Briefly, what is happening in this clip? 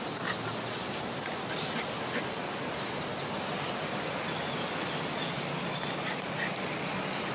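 A West Highland white terrier and an Akita Inu play-fighting: faint scuffling with scattered short taps and a few brief dog noises.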